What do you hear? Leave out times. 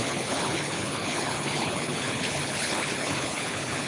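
Fountain splashing.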